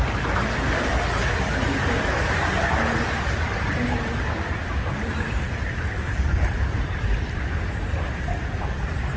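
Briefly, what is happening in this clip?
Water rushing and lapping along the hull of a small boat cruising down a canal.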